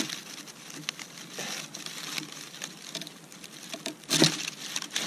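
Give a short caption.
Dry birch bark and thin twigs crinkling and crackling under hands as a tinder bundle is packed.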